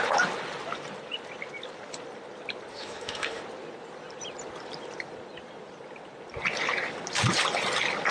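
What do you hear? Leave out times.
Water splashing and dripping around a crocodile chewing on a bone in shallow water.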